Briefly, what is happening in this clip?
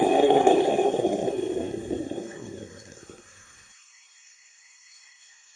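A big cat's roar played as the leopard's call.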